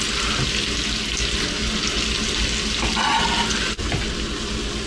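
Smoked sausage, onions and green peppers sizzling steadily in a pot on the stove, with a few light knife chops on a plastic cutting board.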